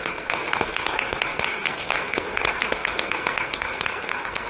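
Applause: sharp, even hand claps about four a second standing out over fainter clapping from the audience.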